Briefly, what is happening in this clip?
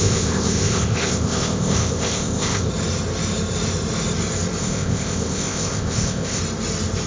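Airbrush spraying surfacer and paint onto small plastic model parts.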